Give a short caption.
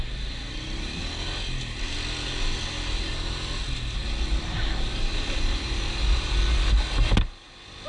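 Traffic and motorbike engines at a roadside petrol stop: a steady low rumble that builds.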